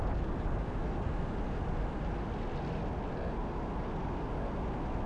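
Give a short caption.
Motorcycle engine running while riding, with wind and road rumble.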